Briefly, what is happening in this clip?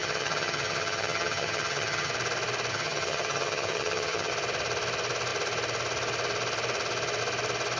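Film projector running: a steady mechanical whir with no change throughout.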